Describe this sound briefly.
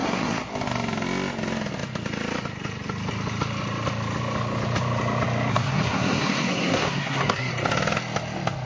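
Vintage trials motorcycle engine blipped up and down over and over as the bike climbs a steep slope, with frequent clattering knocks.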